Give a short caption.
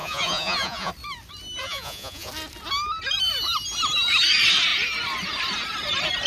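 A mixed flock of gulls and greylag geese calling continuously, many short overlapping calls.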